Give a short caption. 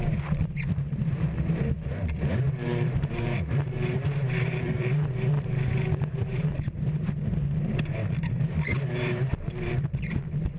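Stand-up racing jet ski's engine running hard at speed, heard from on board, with the hiss of spray and wind.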